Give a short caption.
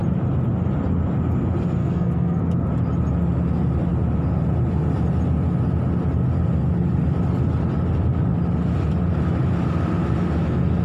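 A vehicle driving at a steady speed: a continuous engine and road-noise drone, with a thin steady whine above it.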